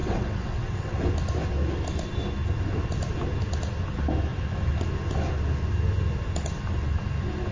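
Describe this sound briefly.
Scattered, irregular clicks of a computer mouse and keyboard, some in quick pairs, over a faint steady hum.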